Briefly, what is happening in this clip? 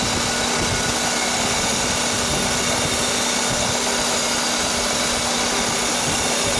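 Laxman CLM-3 cylindrical grinding machine internal-grinding a bore in a ceramic workpiece: a steady hiss and high whine from the internal grinding spindle and wheel, with coolant flowing, over a constant motor hum.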